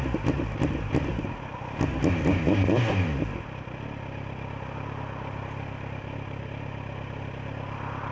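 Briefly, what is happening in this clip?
Kawasaki Z900's inline-four engine idling steadily through a LeoVince LV10 Carbon slip-on exhaust.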